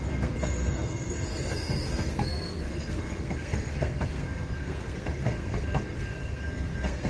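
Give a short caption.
A freight train's wagons rolling steadily past close by: a low rumble with rapid clickety-clack of the wheels over rail joints and thin, steady high tones from the wheels.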